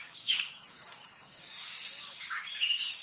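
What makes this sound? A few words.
animal call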